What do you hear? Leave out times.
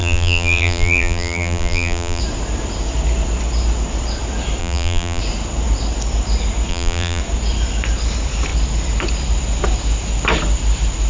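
Outdoor ambience of scattered short bird chirps over a steady high insect drone and a low rumble.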